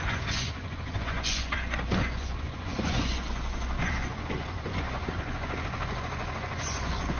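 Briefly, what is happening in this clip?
Garbage truck with its diesel engine running steadily. Short hisses and clanks come again and again over it, with an air brake tag among them.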